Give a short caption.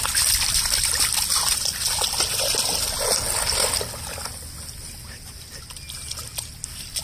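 Huskies wading and splashing through shallow lake water.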